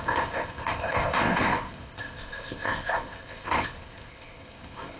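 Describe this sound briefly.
Metal fork scraping and clinking against a metal frying pan as it pushes and lifts a cooking omelette.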